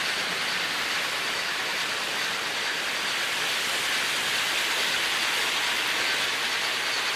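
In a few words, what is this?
model train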